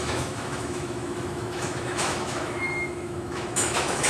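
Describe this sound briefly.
Electric garage door opener raising a sectional steel garage door: a steady motor hum under a running rattle, with several sharp clanks from the panels and rollers in their tracks.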